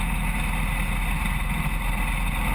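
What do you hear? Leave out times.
Harley-Davidson Road King's V-twin engine running steadily at cruising speed, mixed with steady wind and road noise on the fender-mounted camera.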